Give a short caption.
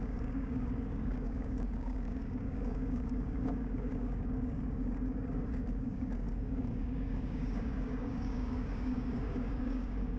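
Steady wind buffeting and road rumble on a bicycle-mounted camera while riding along a highway shoulder.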